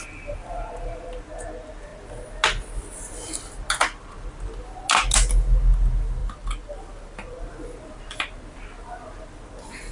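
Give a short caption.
Plastic clips of a smartphone's back cover snapping loose as a thin pry tool is worked around the seam: scattered single sharp clicks.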